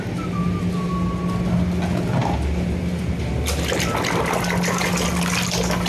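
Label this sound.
water splashing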